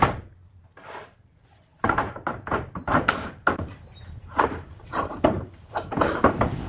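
A string of irregular knocks and thuds on wood, about a dozen of them, with a short pause about a second in.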